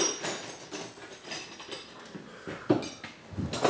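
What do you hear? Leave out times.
Metal tools and parts clinking and knocking during hands-on work on a motorcycle, a few separate clinks.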